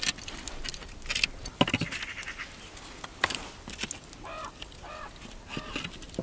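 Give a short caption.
Campfire of dry twigs and sticks crackling as it catches.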